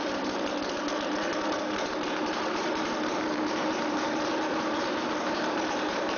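Air-cooled three-cylinder Hirth 793 two-stroke snowmobile engine idling steadily at an even speed.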